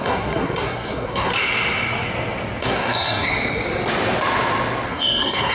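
Badminton rackets hitting a shuttlecock in a doubles rally: about half a dozen sharp hits that ring on in a large hall. Between hits, sneakers squeak briefly on the court floor.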